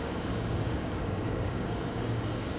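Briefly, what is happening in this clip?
Steady low rumble of background room noise. No separate sound, such as the draw on the vape, stands out above it.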